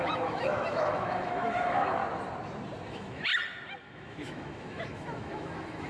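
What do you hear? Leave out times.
Dogs barking and yipping over the chatter of a crowd.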